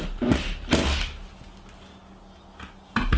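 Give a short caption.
Cordless screwdriver driving a Phillips screw into a diamond-plate trailer floor panel.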